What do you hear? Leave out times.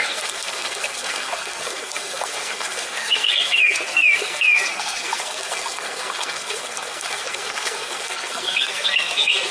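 Background nature track: a steady rush of running water.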